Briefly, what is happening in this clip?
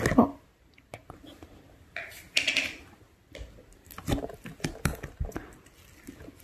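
Clear slime handled in a plastic tub and pulled out of it: irregular sticky squelches, crackles and small pops, mixed with plastic clicks and knocks as the tub and lid are handled.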